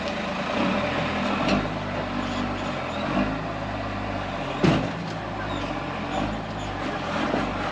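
Off-road truck engine running at low revs, with a sharp knock about four and a half seconds in.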